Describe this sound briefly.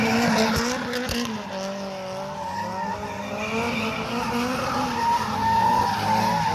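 Drift cars sliding on the track, engines revving up and falling back again and again while the tyres squeal.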